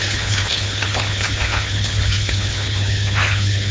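Food frying, a faint sizzle with scattered crackles over a steady low hum.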